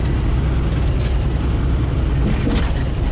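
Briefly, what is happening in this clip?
Semi truck's diesel engine and road noise droning steadily inside the cab while the truck cruises along the road.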